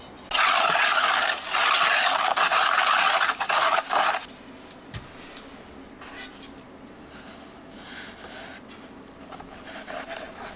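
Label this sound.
scraping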